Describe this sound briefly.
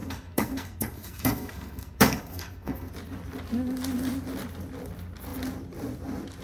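Rice paper being handled and pressed onto window glass with a rubber brayer: irregular light clicks, taps and rustles as the roller works over the paper.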